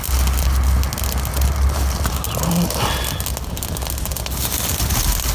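Campfire burning up through a heap of dry twigs and grass, crackling with many small sharp pops over a steady low rumble.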